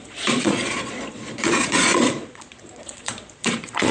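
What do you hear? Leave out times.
A utensil stirring tapioca dough balls in a metal pot of boiling water, so they don't stick to the bottom.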